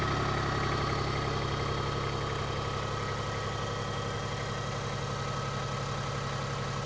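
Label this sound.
tractor engine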